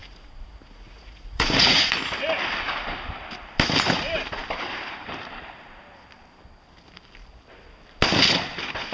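Three single rifle shots, a little over two seconds apart and then about four and a half seconds apart. Each crack is followed by a long echo that dies away over a second or two.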